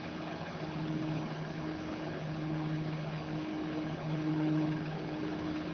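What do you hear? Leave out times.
Mobile crane's engine running under load while lifting a sailboat.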